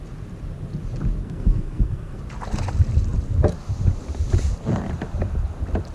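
Wind rumbling on the microphone, with several sharp knocks on a plastic fishing kayak and a brief splashy hiss about two-thirds of the way in, as a hooked bass is played up to the boat.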